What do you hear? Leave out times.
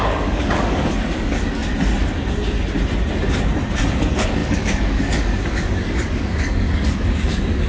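Freight train cars rolling steadily past, a continuous low rumble with wheels clicking over rail joints.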